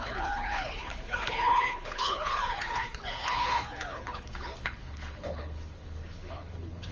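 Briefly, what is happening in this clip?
Background voices of players and spectators calling out and chattering, over a steady low rumble.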